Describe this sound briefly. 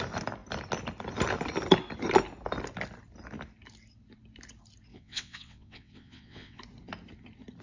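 Close-up mouth sounds of a person chewing and crunching edible clay chalk.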